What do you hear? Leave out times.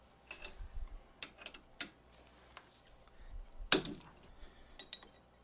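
Metal clicks and clinks of a long hex key working bolts through the steel end plate of a CNC mill table.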